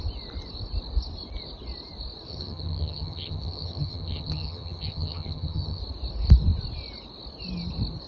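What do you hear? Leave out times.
Steady shrill insect chorus with a pulsing edge, over scattered short chirping calls and irregular low rumbles.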